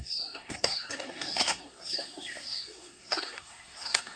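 A small bird chirping over and over, one short falling chirp about every half second, with sharp clicks and knocks of plastic toy guns being handled.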